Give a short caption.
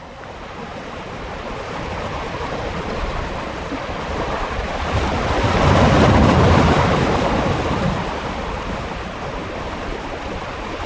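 Ocean surf.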